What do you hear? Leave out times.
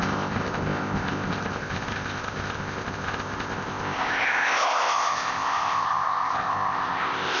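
Steady wind buffeting and road noise from a bicycle moving along a highway shoulder, heard through a handlebar-mounted camera's microphone, with a low rumble throughout.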